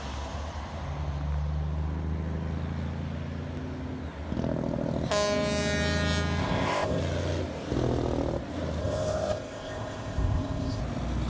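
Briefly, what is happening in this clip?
Semi trucks' diesel engines running heavily as the convoy passes.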